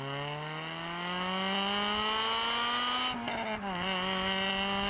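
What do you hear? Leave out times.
Honda Civic Type R EP3's 2.0-litre i-VTEC four-cylinder engine heard from inside the cabin under hard driving.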